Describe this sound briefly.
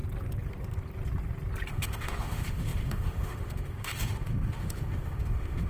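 Wind buffeting the microphone, a steady low rumble, with a faint steady hum underneath and a few light clicks.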